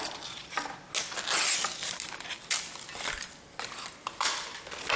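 An aspidistra leaf being torn lengthwise into strips: several short tearing scrapes with brief pauses between.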